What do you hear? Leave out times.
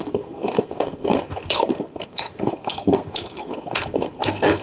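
Close-miked chewing and crunching of crispy pata (deep-fried pork knuckle) with rice and pinakbet. It is an irregular run of wet chews and crisp crunches from the fried skin, with louder crunches now and then.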